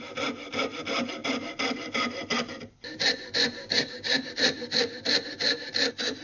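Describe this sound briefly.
Coping saw cutting a curve through a wooden block: a few hesitant starting strokes.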